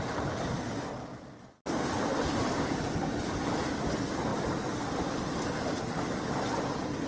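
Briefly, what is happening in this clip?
Steady wind buffeting the microphone over a continuous harbour-water rumble, with no ship's horn sounding.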